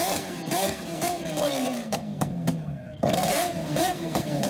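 Motorcycle engine revved hard again and again, its pitch rising and falling in quick blips, with sharp cracks and bangs from the exhaust as it backfires flames. The revs fall away and dip about three seconds in, then a sudden loud burst follows.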